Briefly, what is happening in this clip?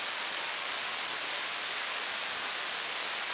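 6-inch spark gap Tesla coil firing.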